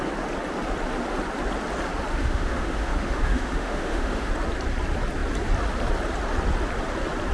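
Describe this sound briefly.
The Gallatin River flowing, a steady rush of moving water.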